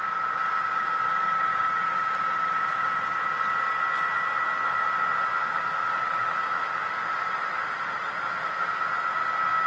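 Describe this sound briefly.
Sound from HO scale model locomotives running on the layout.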